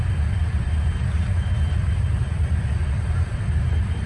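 Steady low rumble with no break.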